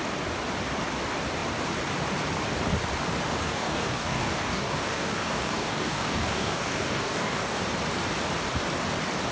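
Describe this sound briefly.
Steady, loud rush of water pouring over Ocqueoc Falls, the cascade on the Ocqueoc River.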